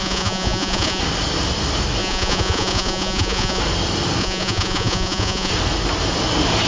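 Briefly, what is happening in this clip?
2001 Komori Lithrone four-colour sheetfed offset press running: a loud, continuous mechanical clatter and hum from its feeder and printing units.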